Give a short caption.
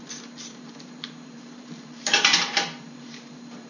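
Light metallic clicks and clinks of a 10 mm wrench loosening the car battery's positive terminal clamp.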